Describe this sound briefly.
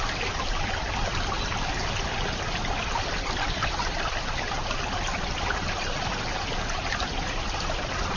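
Steady running-water noise, like a trickling stream.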